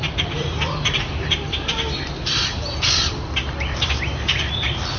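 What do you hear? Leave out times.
Wild birds calling in the pine trees: many short chirps and call notes scattered irregularly.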